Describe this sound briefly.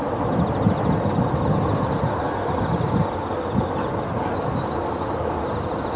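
Steady high-pitched chorus of autumn field insects such as crickets, with a faint fast-ticking trill, over a low rumble.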